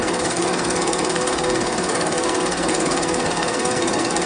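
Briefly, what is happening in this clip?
Steady mechanical whirr and clatter of a film projector running, heard on the soundtrack of a silent home-movie transfer, unchanging throughout.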